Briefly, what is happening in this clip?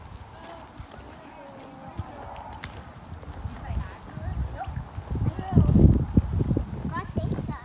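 Footsteps walking on a paved street.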